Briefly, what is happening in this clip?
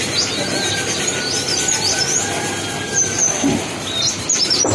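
Small birds chirping and calling against a faint, even outdoor hiss.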